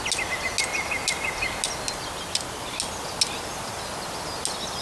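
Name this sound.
flint and steel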